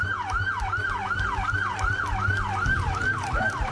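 Emergency vehicle siren in a fast yelp, its pitch dropping and snapping back up about three times a second.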